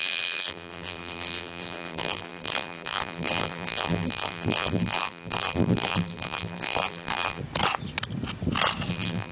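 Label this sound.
metal detector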